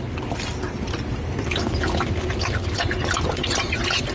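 Wet smacking and lapping sounds of a mother dog licking her newborn puppies while they suckle at her belly. Small quick clicks that grow thicker and louder from about two seconds in.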